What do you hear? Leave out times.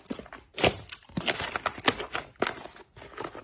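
Parcel unboxing: packing tape on a cardboard box is slit and torn and the flaps are handled, in dense rustling bursts.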